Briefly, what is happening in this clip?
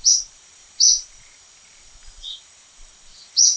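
A bird chirping over and over.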